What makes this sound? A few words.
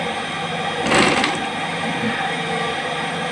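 faux leather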